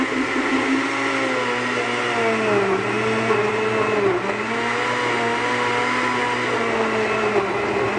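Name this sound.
blender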